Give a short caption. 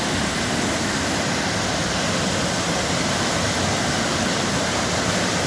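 Steady rushing of a waterfall, water pouring and splashing down over large rocks close by.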